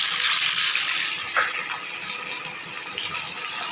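Cornflour-coated prawns deep-frying in hot oil in a kadai: a loud sizzle with many small crackles, strongest at first and easing a little over the next few seconds.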